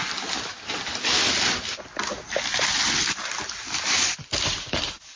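Bags of ice being emptied into a tub for an ice bath: a run of irregular clattering and rustling bursts that stops abruptly near the end.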